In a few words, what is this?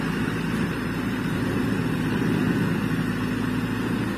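excavator engine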